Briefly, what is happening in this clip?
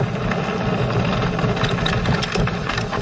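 Mountain bike rolling fast down a gravel trail: tyre rumble on loose gravel mixed with wind rushing over the helmet camera, swelling and fading with speed, with a few sharp rattles from the bike over bumps.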